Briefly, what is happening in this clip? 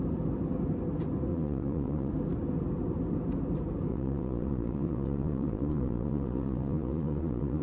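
Steady cabin noise of an Airbus A320neo in the climb, heard from a seat beside the wing: its Pratt & Whitney PW1127G geared turbofan engines and the rush of air over the fuselage make a loud, even, low drone with a faint held hum.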